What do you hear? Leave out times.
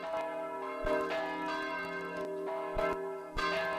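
Several motor-swung church bells pealing together.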